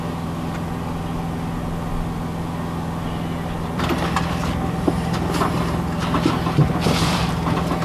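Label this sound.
stovepipe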